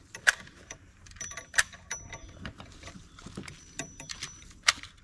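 Scattered clicks and knocks of metal and wood as a muzzle-loading blunderbuss and its loading gear are handled for reloading, with three sharper clicks spread across the stretch.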